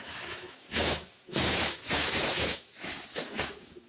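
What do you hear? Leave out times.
Gold foil number balloon crinkling and rustling as it is punched and swung about.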